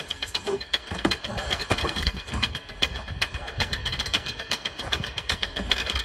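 Rock scrambling up a steep boulder gully: a continual irregular run of small clicks, scuffs and scrapes from climbing shoes and hands on rock and gear shifting, over a faint steady hiss.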